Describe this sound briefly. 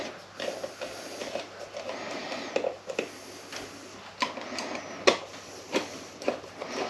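Hand screwdriver driving the fixing screws of a plastic light switch plate into its back box: irregular small clicks, ticks and scrapes of the screwdriver tip and the plastic.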